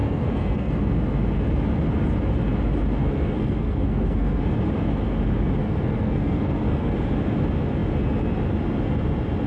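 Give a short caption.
Airbus A320-family jet engines running at takeoff thrust during lift-off and the initial climb, heard inside the cabin beside the engine as a steady, loud rumble.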